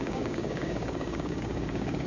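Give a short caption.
Helicopter flying low overhead.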